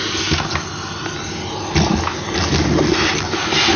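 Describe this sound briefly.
Vacuum cleaner hose nozzle sucking dirt, dust and grit out of the bottom of a vacuum tub: a steady hiss of suction with scattered rattling clicks as bits of debris are pulled into the nozzle.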